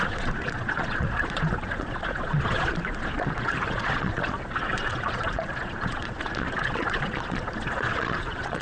Chania, Crete, underwater
another spot for my hydrophone